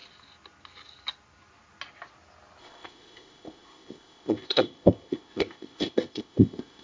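Plastic glue bottle squeezed upside down to pour glue into a bowl. A few faint clicks come first. About four seconds in, a quick irregular run of short sputtering pops follows as glue and air are forced out of the nozzle.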